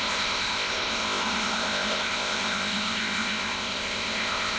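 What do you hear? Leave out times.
Home-built tool and cutter grinder running, its grinding wheel steadily grinding a tool held against it: a constant motor hum under a continuous rasping grind.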